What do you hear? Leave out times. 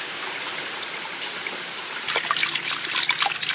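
Water trickling and splashing from a bamboo spout into a small stone-lined pool, a steady running-water sound.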